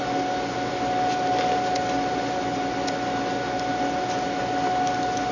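Haas vertical machining center running: a steady mechanical hum with a steady whine through it and a few faint clicks.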